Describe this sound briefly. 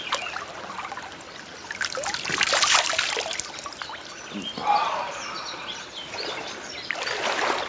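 Shallow pool of cold spring water being splashed by hand, in several separate bursts of splashing.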